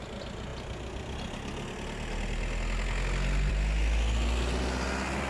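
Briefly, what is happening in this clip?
Volkswagen Passat sedan driving past close by and away.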